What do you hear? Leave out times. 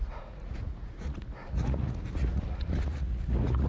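Wind buffeting the action camera's microphone as skis swish and thud through deep powder snow.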